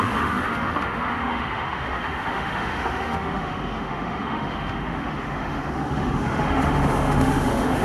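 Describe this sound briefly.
City street traffic: a steady noise of cars and trucks passing.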